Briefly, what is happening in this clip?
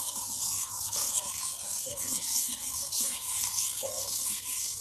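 Chalkboard being wiped with a duster.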